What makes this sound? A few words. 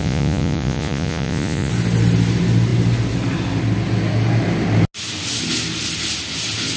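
hand sanding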